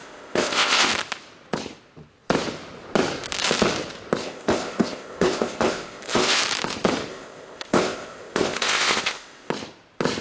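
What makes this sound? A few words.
fireworks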